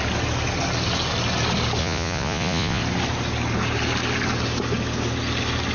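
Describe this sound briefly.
Water spraying steadily onto a vehicle being washed, over a steady low motor hum.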